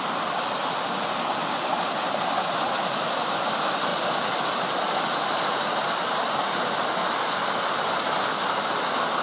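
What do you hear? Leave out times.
Small mountain waterfall and stream rushing steadily over rock, a continuous water noise.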